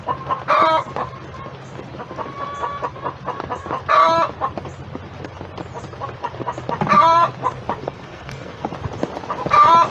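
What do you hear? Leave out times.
Chickens calling.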